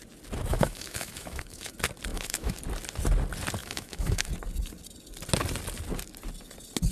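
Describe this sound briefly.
Dyed gym chalk blocks crunching and crumbling as they are squeezed and broken apart in the hands, a dense, continuous run of crackles and crunches, played back sped up.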